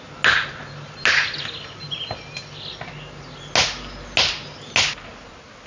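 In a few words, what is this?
knocking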